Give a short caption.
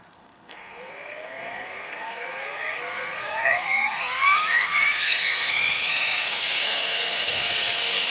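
Align T-Rex 500 E electric RC helicopter.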